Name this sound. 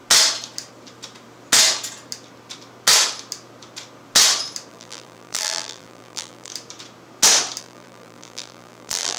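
air pistol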